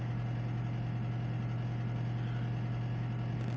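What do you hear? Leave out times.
Steady low hum of background noise picked up by a live-streaming microphone.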